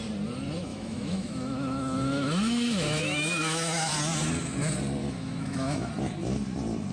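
Motocross dirt bike engines revving up and down as riders circle the track. One bike passes close about two and a half seconds in, its engine loudest then.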